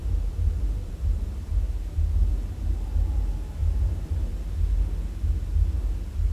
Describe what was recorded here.
The palace of students [Room 27], Dnipro, Ukraine